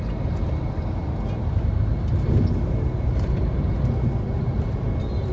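Steady low engine and road rumble heard from inside a moving bus's cabin.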